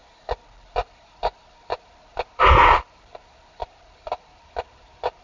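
P-SB7 spirit box sweeping through radio stations: faint clicks about twice a second as it steps across the band, with one short, louder burst of radio sound about two and a half seconds in.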